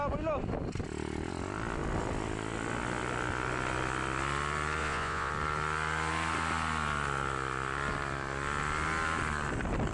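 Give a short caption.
Dirt bike engines revving up and down under load as the bikes climb a steep grassy hill, the pitch rising and falling again and again.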